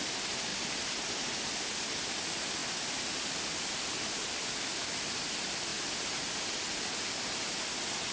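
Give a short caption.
Large waterfall: a loud, steady rush of falling water.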